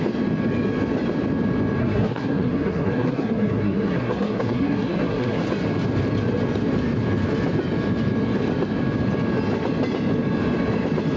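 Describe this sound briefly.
Double-stack intermodal freight train's well cars rolling past at a grade crossing: a steady, loud rumble of steel wheels on rail with clickety-clack over the joints. A steady high-pitched ringing tone sits over it throughout.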